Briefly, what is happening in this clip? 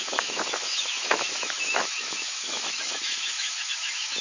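Outdoor bush ambience: birds chirping now and then over a steady high hiss, with many short crackles and rustles scattered throughout.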